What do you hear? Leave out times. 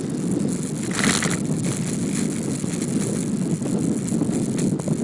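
Wind rushing over the microphone and tyre rumble from a Brompton folding bicycle being ridden, with a few sharp rattles from the bike.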